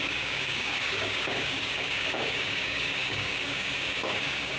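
Chicken pieces sizzling in hot oil in a karahi, with a metal slotted spoon stirring them and scraping and knocking against the pan a few times.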